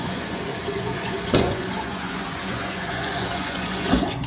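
Delta single-handle bathroom faucet running at full flow with no flow restrictor fitted, its stream splashing steadily into the sink basin. About one and a half seconds in there is a brief knock. Another knock comes near the end as the handle is pushed shut, and the flow then dies away.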